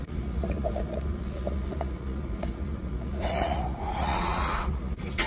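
A coffee-bean canister being opened: a rasping hiss of about a second and a half starting a little past halfway, with a few light clicks and a steady low hum beneath.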